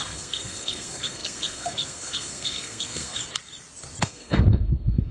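Outdoor ambience with a steady hiss and a short high chirp repeating about three times a second. About four and a half seconds in it gives way abruptly to loud low rumbling, like wind buffeting the microphone.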